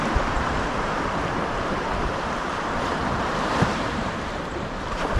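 Rushing water: a steady, even hiss of moving water, broken by a split-second dropout near the end.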